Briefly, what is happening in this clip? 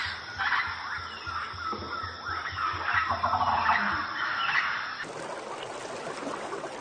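Birds calling over and over over a steady high whine.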